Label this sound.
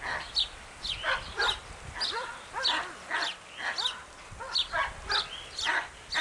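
dog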